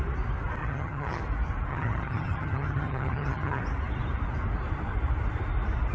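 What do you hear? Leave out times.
Steady low rumble of distant road traffic, with faint, short, high bird chirps now and then.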